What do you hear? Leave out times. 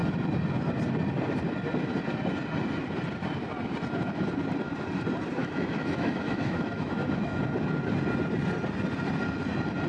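Freight train of covered hopper cars rolling past, a steady rumble and clatter of steel wheels on the rails.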